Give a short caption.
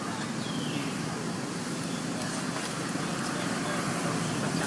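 Steady outdoor background hum like distant traffic.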